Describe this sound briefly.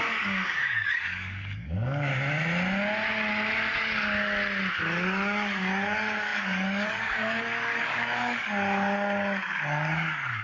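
Nissan 350Z's V6 revving up and down repeatedly while its rear tyres squeal and smoke in a burnout and donuts.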